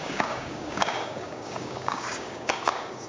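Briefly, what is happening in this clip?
A hammer striking a tapping block against the edge of a vinyl plank: about seven sharp, irregularly spaced taps, knocking the plank's click-lock joint closed.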